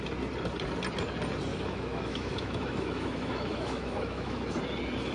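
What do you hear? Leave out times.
Small passenger train running along a narrow-gauge track, heard from on board: a steady rumble with a low hum and light clicking from the wheels and cars.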